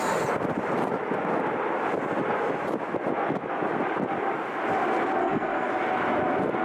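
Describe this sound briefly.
Boeing 747 freighter's four jet engines at go-around power as the jet climbs away overhead after an aborted landing: a steady, dense rumble with a faint whine. Gusty wind buffets the microphone, crackling throughout.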